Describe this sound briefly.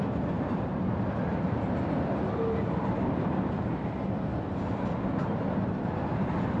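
Railroad tank cars of a freight oil train rolling past at steady speed: a continuous noise of steel wheels running on the rails that holds even throughout.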